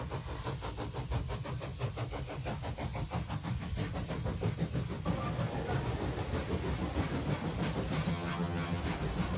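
A steady, loud, engine-like rumble with a fast, even pulse, changing about halfway through to the rumble of a passenger train moving past along a platform.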